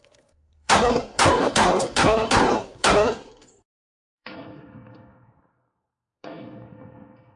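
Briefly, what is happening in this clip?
Handgun shots: a quick string of about six very loud shots.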